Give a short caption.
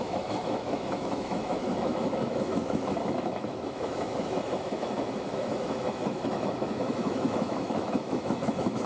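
Freight train of container flatcars hauled by an EF65 electric locomotive passing close by.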